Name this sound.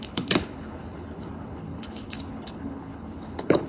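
small objects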